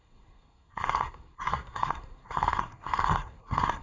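Electric gel blaster firing six short full-auto bursts over about three seconds, each a rapid buzzing rattle, starting about a second in.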